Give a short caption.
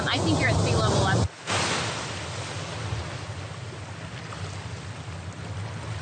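Ocean surf on a beach.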